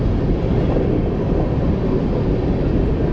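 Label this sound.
freight train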